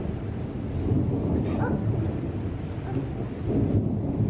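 Thunder rumbling over steady rain, swelling about a second in and again near the end.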